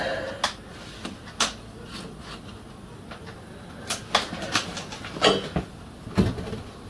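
A handful of light clicks and taps, spread irregularly: hands handling a torch and small objects on a workbench.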